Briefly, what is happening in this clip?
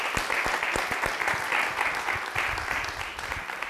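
Audience applauding.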